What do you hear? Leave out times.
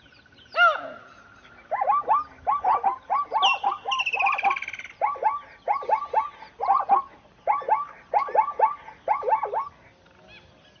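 Plains zebra calling: repeated strings of quick, high yelping barks, each string opening with a falling squeal.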